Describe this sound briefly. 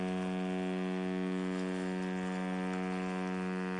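Container ship CMA CGM Hydra's whistle sounding one long, steady, low blast with no break, part of a horn signal held for nearly a minute as the ship enters port.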